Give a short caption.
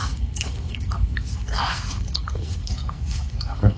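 Boston terrier licking and nibbling a person's hand: faint, irregular wet smacks and clicks of tongue and mouth.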